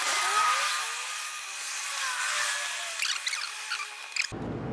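Sped-up work noises: high-pitched scraping, rubbing and clicks as plastic parts and the washer fluid reservoir are handled and fitted under the dash. Near the end it cuts off suddenly to a low steady background noise.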